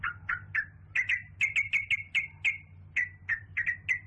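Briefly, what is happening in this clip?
Yellow-vented bulbul calling.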